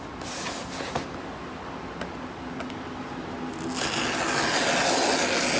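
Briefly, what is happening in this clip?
Cardboard shipping box handled on a tabletop, with a few sharp knocks as it is turned and set down.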